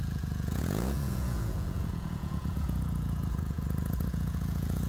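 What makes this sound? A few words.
motorcycle engine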